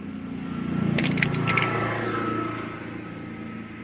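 A vehicle engine swells up and fades away over about three seconds. In the middle comes a quick run of sharp clicks as pliers grip and pull the stem of a mushroom plug out through a tubeless tyre's puncture.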